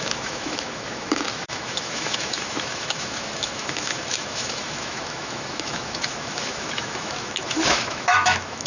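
Dry rice grains rustling and clicking as a hand works them in an aluminium pot, then water poured into the pot to wash the rice. About seven and a half seconds in comes a knock, followed by a short pitched tone.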